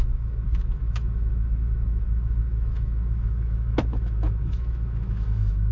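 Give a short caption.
Turbocharged BMW engine running steadily at low revs, heard as a low rumble from inside the cabin while the engine is still warming up from a cold start.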